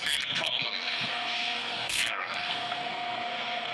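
Soundtrack of a comedy sketch: brief voice sounds, then a loud whoosh about two seconds in, followed by a steady held tone.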